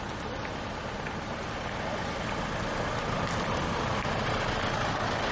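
A pickup truck driving over stone paving toward the listener and passing close by, its engine and tyre noise growing steadily louder as it nears.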